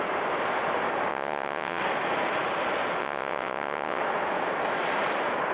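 Handheld gas torch flame hissing steadily against a coated foam surface.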